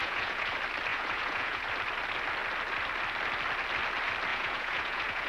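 Studio audience applauding, a dense steady clapping that thins out slightly near the end.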